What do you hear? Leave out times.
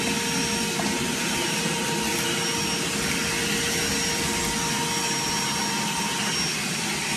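Vacuum cleaner running steadily with a constant whine, sucking through a homemade bucket cyclone separator as its wand picks up debris off a concrete floor.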